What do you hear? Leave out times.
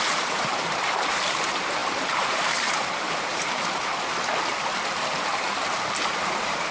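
Shallow, stony river running, a steady rush of water over rocks.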